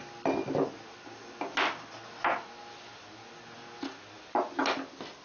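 Cut MDF toy parts clacking and knocking on a wooden workbench as they are picked up and set down: a string of sharp knocks, the loudest about one and a half seconds in and a quick cluster near the end.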